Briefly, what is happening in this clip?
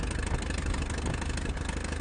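David Brown VIG1 aircraft tug's engine idling steadily.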